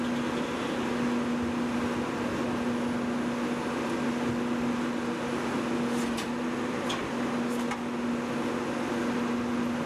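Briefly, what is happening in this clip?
Heil Formula 4000 rear loader garbage truck working with its hydraulics engaged: a steady loud hum under the running truck engine as the packer panel cycles.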